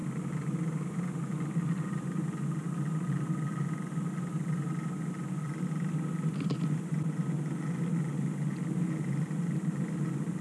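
An OO-gauge model goods train, shunted by a model class 08 diesel shunter, running past on the track with a steady low hum and a faint high whine. One sharp click comes about six and a half seconds in.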